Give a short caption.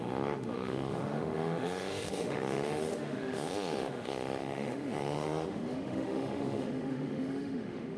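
Several tuned four-stroke underbone racing motorcycles of up to 150 cc revving hard. Their engine notes overlap and keep rising and falling as they accelerate, shift and pass.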